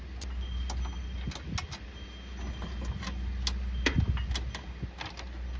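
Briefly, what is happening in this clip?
Irregular light clicks and taps from a ratchet and small hardware being handled while a chassis ground nut is taken off, over a steady low hum.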